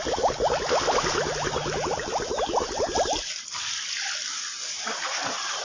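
Water gurgling in a fast, even run of bubbly plops that cuts off about three seconds in. After it comes the softer slosh and splash of children swimming in a pool.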